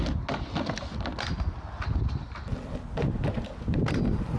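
Inline skate wheels rolling over rough tarmac, with scattered sharp clacks and knocks and wind on the microphone. A louder noisy burst comes about four seconds in, around the jump onto the handrail.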